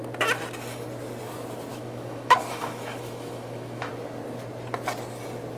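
A plastic scraper scraping soft, wet lake sediment off the top of an extruded core into a plastic dish: a few short scrapes and one sharp click about two seconds in, over a steady low hum.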